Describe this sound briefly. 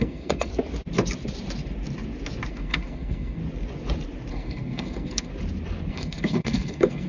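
Small clicks, rattles and knocks of hand work on the throttle body of a Honda CR-V engine, as wiring-harness connectors and small coolant hoses are handled and fitted.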